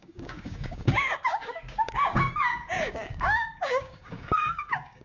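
People laughing and giggling in high, breaking voices, with a single sharp click about two-thirds of the way through.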